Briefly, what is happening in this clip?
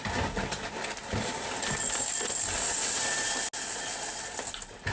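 Puffed rice cereal poured from its box into a glass bowl: a dense stream of small, hard pieces rattling onto the glass.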